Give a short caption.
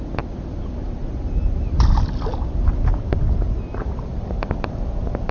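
Mesh keep net pulled up out of the water.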